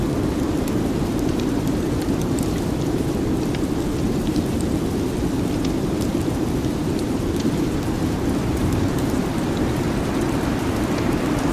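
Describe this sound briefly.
Steady, even rushing noise of a winter-storm ambience track, with faint scattered ticks throughout.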